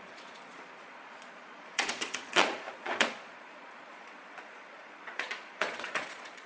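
Plastic food containers and packages knocking and clattering as they are moved about on refrigerator shelves, in two short bouts of clicks and knocks. Near the end comes a single sharp click as the refrigerator door shuts.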